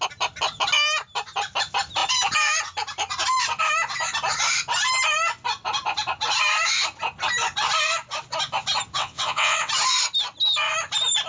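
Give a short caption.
Caged chickens clucking and calling over one another without a break, with roosters crowing among the calls.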